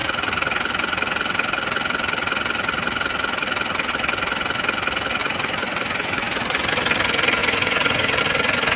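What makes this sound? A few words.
car engine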